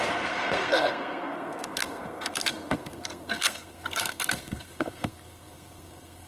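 The report of a .308 bolt-action rifle shot, a Springfield 2020 Redline, dies away, then its bolt is worked by hand: a quick run of metallic clicks and clacks between about two and five seconds in, ejecting the spent case and chambering the next round.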